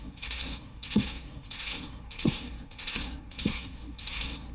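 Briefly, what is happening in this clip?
midTbot ESP32 pen plotter drawing short hatching strokes with a white gel pen on paper.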